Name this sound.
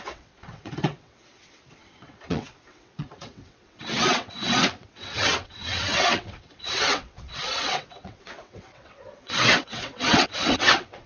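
cordless drill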